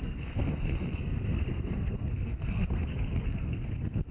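Wind buffeting the microphone over open water: an uneven, gusty low rumble.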